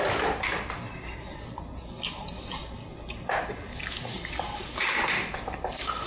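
Soft rustling and handling noises in a few short bursts, a knit beanie being taken and pulled on over the head and adjusted.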